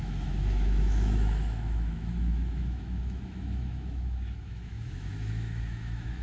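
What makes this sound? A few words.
vehicle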